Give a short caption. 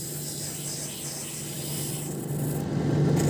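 Shoe finishing machine's sanding wheel grinding the rubber sole of a sneaker: a steady motor hum under a rasping scrape that breaks off for moments each time the shoe is lifted and set back on the wheel. The worn sole is being ground down to sink a level base for a glued-in patch.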